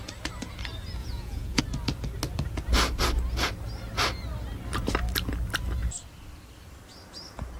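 Dog eating from a food tray: faint wet smacking and licking clicks, a few louder ones midway, stopping about five and a half seconds in. Faint birdsong chirps behind.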